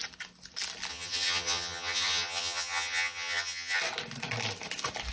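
Foil wrapper of a Pokémon TCG booster pack crinkling and crackling as it is handled and torn open, in a run of irregular crackles with a sharper, louder rip about three and a half seconds in.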